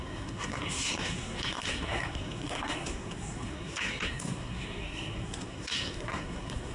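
Pages of a large hardcover picture book being turned by hand: paper rustling with a few sharp page flaps, the loudest near the end.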